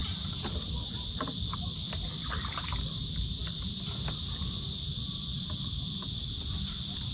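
A steady, high chorus of night insects, with scattered light clicks and knocks in the first half and a low rumble underneath.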